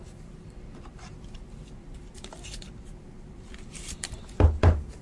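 Trading cards and clear plastic being handled close to the microphone: faint rustling, then a few sharp taps and clicks a little before the end, the loudest sounds here.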